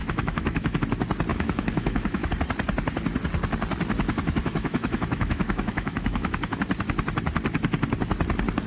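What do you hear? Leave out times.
DJI Phantom quadcopter's rotors heard through the onboard GoPro, a steady low rushing buzz with a rapid flutter, as the drone lifts off and climbs.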